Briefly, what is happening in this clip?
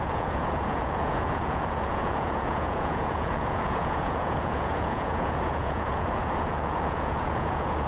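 Cessna 172's piston engine and propeller droning steadily in flight, mixed with rushing airflow on the outside-mounted camera.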